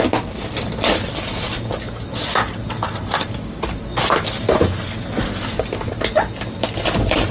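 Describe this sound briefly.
Clear plastic shrink wrap crinkling and tearing as it is stripped off a sealed trading card box.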